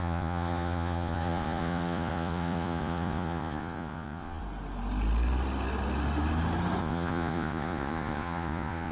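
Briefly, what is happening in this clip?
Caterpillar D6R XL bulldozer's diesel engine running steadily at low revs.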